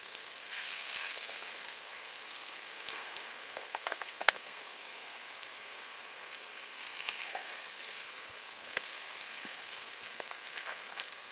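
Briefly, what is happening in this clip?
Food frying in a pan on a camp stove.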